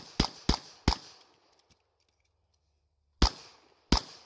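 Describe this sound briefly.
Pistol shots from a 9mm CZ Shadow 2 fired in a competition string.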